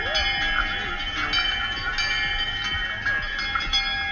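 Cowbells on a herd of cattle walking past, many bells ringing and clanging at once, each struck over and over at irregular moments.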